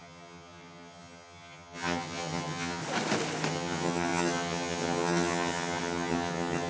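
A fainter outboard hum, then suddenly louder from about one and a half seconds in: a Yamaha outboard motor on a wooden taxi boat running at speed close by, with water splashing and hissing off the hull.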